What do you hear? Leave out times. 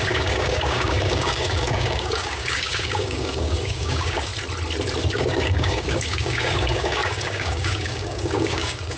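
Tap water running into a plastic basin in a steel sink, splashing as hands rinse smartphones under the stream.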